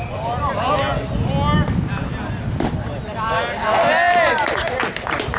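Voices calling and shouting across a baseball field, in several drawn-out calls. One sharp crack comes about three seconds in, and a run of quick clicks follows near the end.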